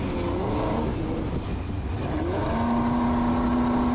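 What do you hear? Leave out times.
LS-swapped junkyard 5.3-litre V8 driving a jet boat under way.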